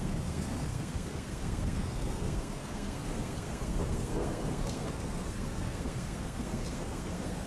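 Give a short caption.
Heavy steady rain with thunder.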